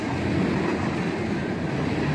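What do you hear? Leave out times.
Freight train of tank cars and boxcars rolling past close by at speed: a steady, loud rumble of steel wheels on rail, with clicks as the wheels cross rail joints.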